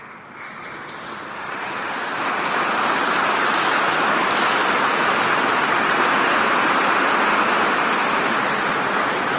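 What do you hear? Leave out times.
Concert audience applauding, after the choir's last chord dies away.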